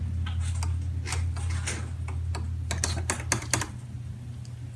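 Goffin's cockatoo's beak making an irregular run of small clicks and taps, thickest a little past halfway, over a steady low hum.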